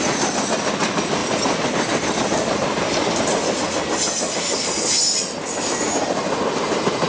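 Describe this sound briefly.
Norfolk Southern Triple Crown RoadRailer freight train rolling past, its wheels clattering over the rails.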